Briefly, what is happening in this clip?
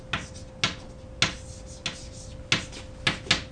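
Chalk writing on a blackboard: a quick, irregular run of short taps and scratches as each stroke of an equation is put down.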